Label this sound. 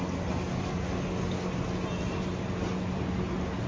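car horn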